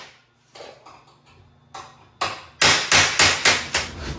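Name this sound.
grinder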